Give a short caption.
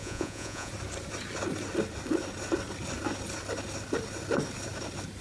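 Wooden burnishing spoon rubbed over the back of paper laid on an inked woodblock: faint scraping and rustling with irregular soft ticks as the spoon moves.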